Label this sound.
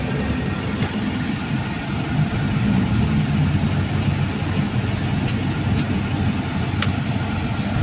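diesel engine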